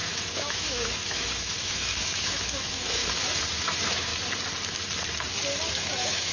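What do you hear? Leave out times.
Chicken wings and leg quarters sizzling on a gas grill's grate, a steady hiss. A few light clicks of metal tongs on the grate come as raw wings are laid down.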